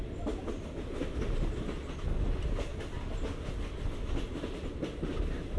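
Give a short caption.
Passenger train on the State Railway of Thailand running along the track: a steady rumble of wheels on rail with scattered clicks as the wheels cross rail joints, heard from inside the carriage.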